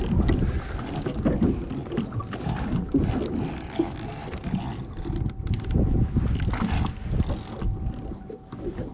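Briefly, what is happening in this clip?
A boat rocking at sea: wind buffeting the microphone and water sloshing against the hull, with scattered knocks and clicks.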